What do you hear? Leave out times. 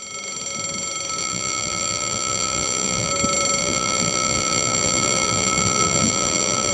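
Level-crossing warning bell ringing steadily.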